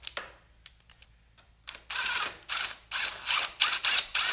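Hand socket ratchet clicking through a quick run of about six strokes, starting about two seconds in, after a few faint clicks, as a tight horn mounting bolt is worked loose.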